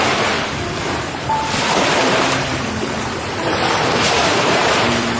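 Sea waves washing up on a beach, swelling and falling back about every two and a half seconds.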